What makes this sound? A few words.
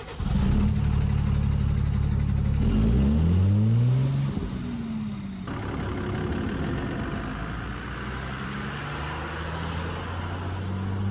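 truck engine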